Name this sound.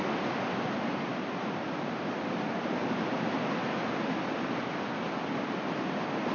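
waves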